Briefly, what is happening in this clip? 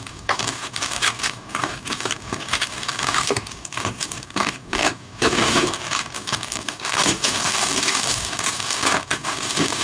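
Trading card pack wrappers crinkling and tearing as packs of Topps Chrome cards are opened and handled: an irregular run of rustles and crackles.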